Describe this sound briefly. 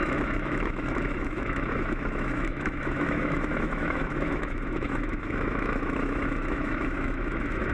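Off-road motorcycle engine running steadily while riding a dirt trail.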